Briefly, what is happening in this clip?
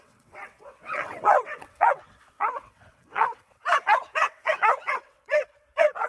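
Dogs barking in quick runs of short barks, over and over.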